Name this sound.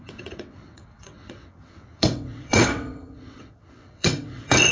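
drill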